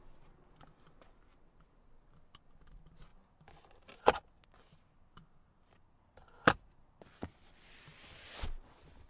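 Rear fold-down centre armrest and cupholder lid of a 2019 Honda Clarity being worked by hand: two sharp plastic clicks about two and a half seconds apart, then a rubbing rustle of a hand on leather ending in a knock as the armrest is folded away.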